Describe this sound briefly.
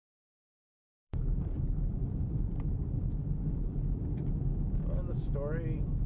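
A vehicle driving on a gravel road, heard from inside the cab.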